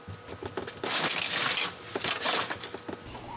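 Foam and plastic packaging sheets rustling and crinkling as a crib panel is pulled out of its shipping box, in two bursts, the first longer and louder.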